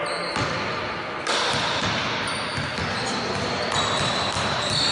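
Basketball bouncing on a hard indoor court floor, a few separate bounces spaced irregularly.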